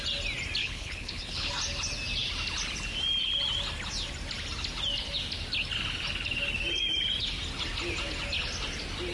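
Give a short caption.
Dawn chorus of bush birds: many birds chirping and calling over one another, with short steady whistled notes among them.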